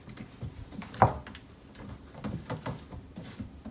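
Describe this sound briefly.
Two cats scuffling on a cat tower: irregular light knocks and scratching of claws gripping the rope-wrapped posts and frame.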